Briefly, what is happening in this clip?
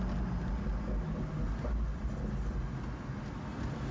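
Pagani Huayra's twin-turbo V12 heard from inside the cabin while driving. The engine drone holds steady, eases off.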